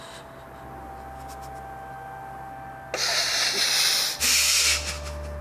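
A man with tape over his mouth breathing hard through his nose: two heavy, noisy breaths in the second half, over a low steady drone.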